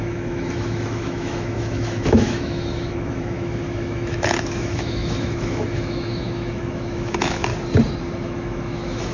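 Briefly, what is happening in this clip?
Tulle netting being peeled and pulled off a spray-painted canvas.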